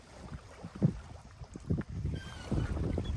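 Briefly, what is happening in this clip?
C-Tug kayak cart's wheels rolling over a concrete boat ramp, a steady low rumble with scattered knocks.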